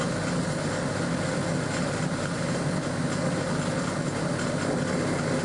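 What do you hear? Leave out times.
Hoover W3590 single-tub washing machine pumping out its wash water, the drain pump humming steadily as water runs out of the hose into a steel sink.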